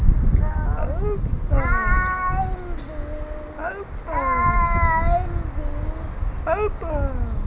Caterina sing on a swing
TE, ABR, Italia, 15 May 2010